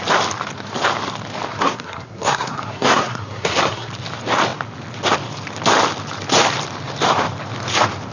Innenstadt - St. Ulrich-Dom, Augsburg, Germany - Walking on pebbles
7 November 2012